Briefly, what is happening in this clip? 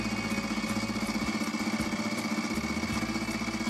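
Benchtop mini milling machine running with a fly cutter face-milling an aluminium disc: a steady motor and spindle hum with fast, fine ticking from the cutter's interrupted cut.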